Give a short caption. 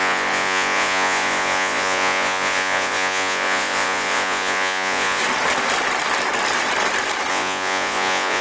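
Automatic wall-plastering machine running as its carriage climbs the mast and its trowel plate spreads mortar onto a brick wall.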